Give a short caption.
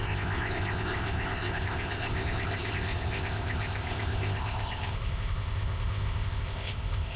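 Two car engines idling one after the other: first a Cabriolet's engine with a clanking of metal parts banging, which is taken as parts lacking lubrication or worked loose.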